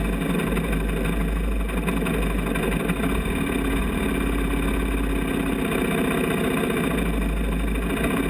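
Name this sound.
ATV engine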